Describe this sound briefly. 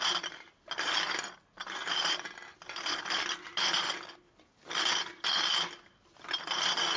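Empty glass bottles clinking and rattling against one another, heard at a distance, in irregular clusters of clinks with short pauses between them.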